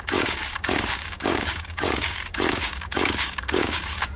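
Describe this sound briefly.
Echo CS-2511P top-handle two-stroke chainsaw being pull-started.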